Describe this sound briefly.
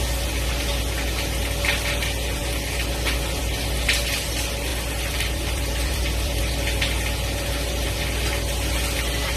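Butter melting and sizzling in a hot cast-iron skillet around seared pork chops: a steady hiss with scattered crackles and spits, over a steady low hum.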